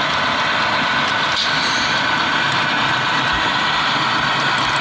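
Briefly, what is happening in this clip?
Sound-equipped model diesel locomotive playing a steady diesel engine sound through its onboard speaker as it runs along the track.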